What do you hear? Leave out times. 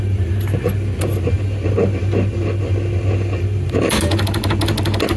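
Grundig Majestic valve console radio getting no reception.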